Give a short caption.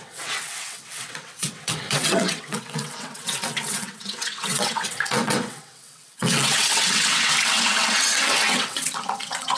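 Metal clicks and scrapes as a stainless side-stream filter housing is worked loose from its head on a boiler's piping.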